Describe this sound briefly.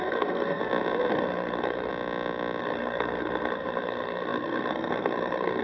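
Marc Pathfinder NR-52F1 multiband receiver tuned to long wave, its speaker giving steady static and buzzing interference, with faint whistles sliding up and down as the tuning knob is turned. The weak 257 kHz beacon being searched for does not come through.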